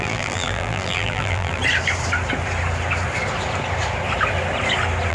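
A flock of 27-day-old broiler chickens calling, with many short scattered clucks and cheeps over a steady low hum.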